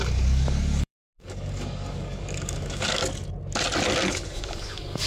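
Plastic toy dump truck rolling and scraping along a stone slab, then clattering against a plastic bucket as it is pushed in, with two short bursts of rattling about three and four seconds in.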